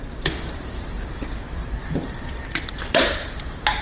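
A small metal paint can and its plastic cap being handled on a workbench: a few light clicks, then two sharp knocks about three seconds in, the first the loudest.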